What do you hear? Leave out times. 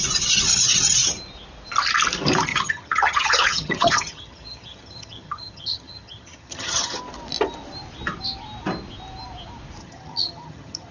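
Water running and splashing at a workshop sink while a #400 whetstone is wetted and handled.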